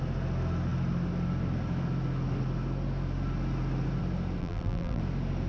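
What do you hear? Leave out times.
Farmall 656 tractor engine running steadily with a manure spreader hitched.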